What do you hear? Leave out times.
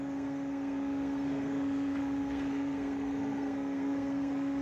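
Cooling fan of a MAN Lion's City CNG articulated bus, heard from inside the passenger cabin: a loud, steady whine over the running noise of the bus.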